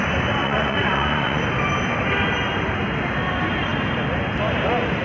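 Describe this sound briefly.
Steady outdoor background din, with faint voices of people talking at a distance now and then.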